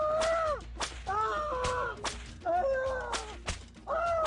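A whip lashing again and again, sharp cracks about every half second to a second, over long wailing cries of pain.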